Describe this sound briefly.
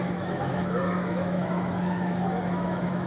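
Steady low hum of the electric blower fans that keep the inflatable bounce structures inflated, with children's voices calling and chattering over it.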